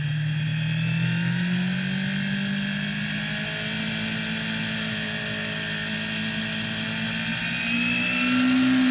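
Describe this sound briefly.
Onboard sound of a Suzuki GSX-R sport bike's inline-four engine on a track lap, its pitch rising and falling through the corners.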